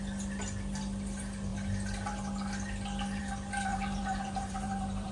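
Pot of water heating on the stove as it comes to the boil, with faint scattered ticking and bubbling over a steady low hum.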